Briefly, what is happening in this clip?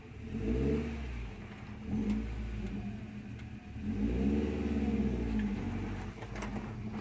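First-generation Toyota 4Runner's engine revving in repeated short bursts of throttle as the truck crawls over rocks, about four surges rising and falling.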